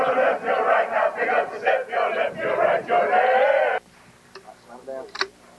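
A marching formation of soldiers chanting a military cadence in unison with a regular rhythmic beat. The chant cuts off suddenly about three and a half seconds in, leaving a quiet background with a few faint clicks.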